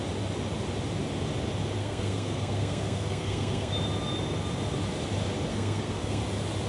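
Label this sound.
metro station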